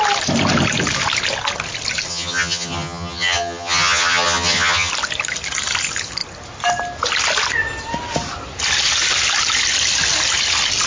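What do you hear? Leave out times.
Water trickling and splashing in uneven bursts.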